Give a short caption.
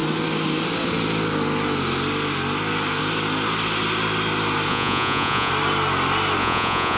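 John Deere pulling tractors' diesel engines at full throttle, dragging a weight-transfer sled down the track.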